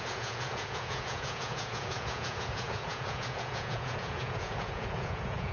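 A train of passenger coaches rolling past close by, its wheels running on the rails. A fast, even ticking, about four a second, fades away about four and a half seconds in.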